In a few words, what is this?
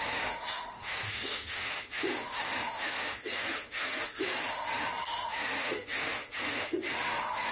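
spray can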